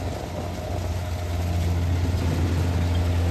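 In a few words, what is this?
combine harvester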